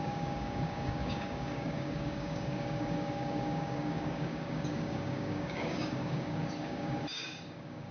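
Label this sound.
cutlery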